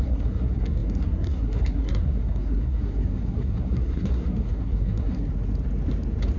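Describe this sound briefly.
Steady low rumble of a moving vehicle: engine and tyre noise as it drives along a paved road.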